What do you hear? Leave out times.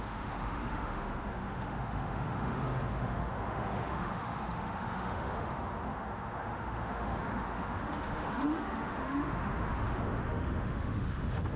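Steady wind and road noise on a GoPro's microphone during an electric-scooter ride, with car traffic around.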